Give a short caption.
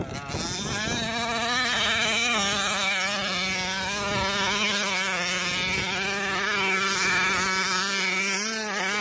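An HPI Baja 1/5-scale RC buggy's 26cc two-stroke petrol engine running at high revs, its pitch wavering with the throttle.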